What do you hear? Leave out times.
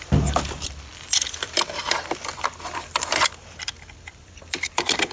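Plastic toy wrench clicking, tapping and rattling against the plastic parts of a child's ride-on toy four-wheeler, in irregular knocks.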